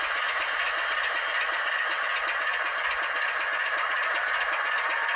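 Recorded sound of a British Rail Class 25's Sulzer six-cylinder diesel engine, played by a DCC sound decoder through the tiny sugar-cube speaker of an N gauge Farish Class 25 model as it creeps along. It runs steadily with an even pulsing beat and comes out thin, with almost no bass.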